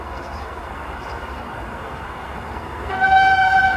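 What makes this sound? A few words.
train horn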